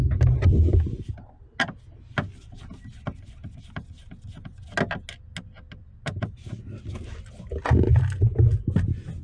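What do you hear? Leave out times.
Screwdriver and hands working at plastic dashboard trim panels: a run of sharp clicks and knocks.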